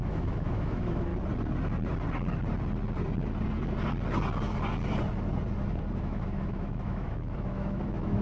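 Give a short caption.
Audi R8's V10 engine and road noise heard from inside the cabin while cruising on a freeway.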